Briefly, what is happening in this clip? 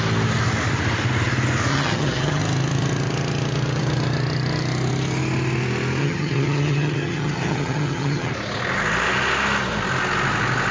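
Motor vehicle engines running steadily.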